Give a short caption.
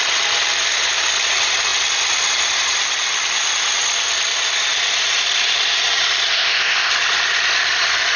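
Freshly rebuilt Ford 2.0 Pinto four-cylinder engine idling steadily. Its valve clearances are only on a first setting, and the owner finds it a little tappy.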